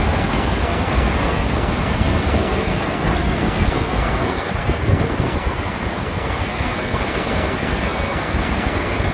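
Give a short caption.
Water splashing steadily down a tiered cascade fountain, over a low hum of city traffic.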